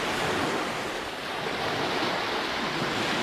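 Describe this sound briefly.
Ocean surf.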